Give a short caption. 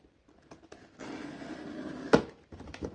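Cardboard shipping box being cut open with a utility knife.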